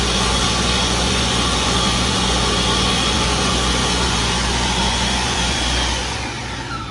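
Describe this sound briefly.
Stainless-steel ASI Profile electric hand dryer running: a steady blast of air with a high motor whine.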